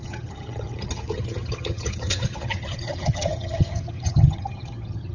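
Water poured from a plastic bottle into a stainless-steel insulated tumbler full of ice: a splashing, gurgling fill whose pitch rises as the cup fills, with sharp clicks from the ice cubes.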